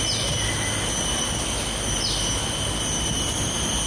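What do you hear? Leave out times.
Steady high-pitched drone of insects in the trees.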